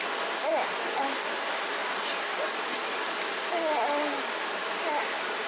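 A baby making a few short, soft vocal sounds, small coos and grunts, about half a second in, around three and a half seconds in and once more near the end, over a steady background hiss.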